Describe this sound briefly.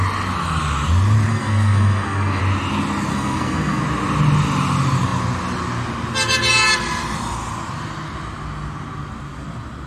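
Cars driving past one after another on a race circuit straight, their engines rising and falling in pitch as each goes by.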